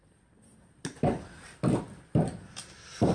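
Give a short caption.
Metal knocks and clanks from pliers and a steel bar working at the hub nut of an Opel Corsa rear brake drum clamped in a vise.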